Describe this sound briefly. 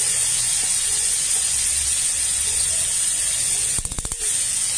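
Beef rib pieces sizzling steadily as they sear in hot lard in a cast-iron pan.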